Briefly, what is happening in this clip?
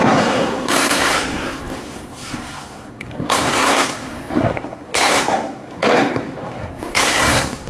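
Metalwork on a car body panel: a series of about six short noisy bursts.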